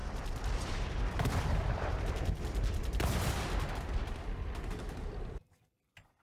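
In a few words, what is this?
gunfire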